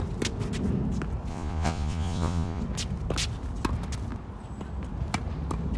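Tennis balls struck by rackets and bouncing on a hard court during a singles rally, sharp pops every second or so, with sneakers shuffling on the court surface over a steady low rumble.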